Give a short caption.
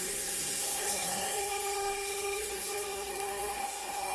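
CNC router spindle running with a steady whine over the hiss of its dust-extraction vacuum.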